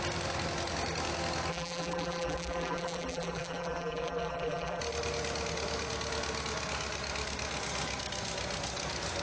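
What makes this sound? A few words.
tractor engine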